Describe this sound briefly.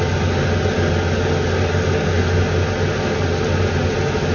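Steady low hum and hiss of kitchen noise, unchanging throughout, while a pan of soup cooks on a gas stove.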